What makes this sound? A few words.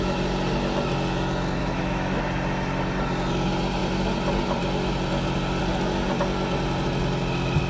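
boat engine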